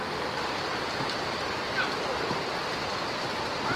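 Steady rain falling on a wet concrete street, an even hiss.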